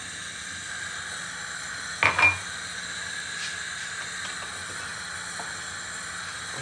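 Steady hiss from a lit gas stove burner under a steel pot of strawberries, sugar and water heating toward the boil. A short metal clink with a brief ring about two and a half seconds in.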